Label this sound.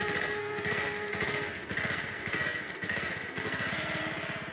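motorcycle engine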